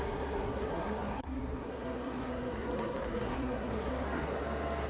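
Minibus engine and road noise heard from inside the cabin while driving, steady and loud. About one and a half seconds in it changes abruptly to a lower, steady engine hum.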